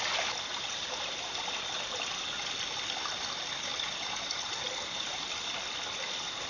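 Small stream running steadily over rocks in a little cascade.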